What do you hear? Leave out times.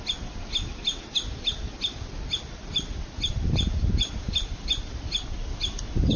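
Squirrel's alarm call.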